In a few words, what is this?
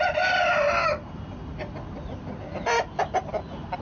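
rooster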